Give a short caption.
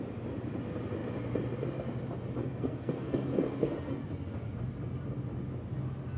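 Diesel-hauled train running past, its engine droning low under the rumble and clatter of wheels on the rails.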